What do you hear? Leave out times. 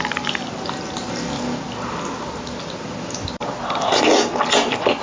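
Close-miked eating of sesame-sauce malatang noodles.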